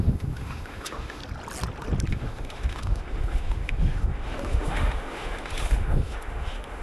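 Strong wind buffeting the microphone, a loud rumbling gusty noise that swells and eases, with a few faint ticks.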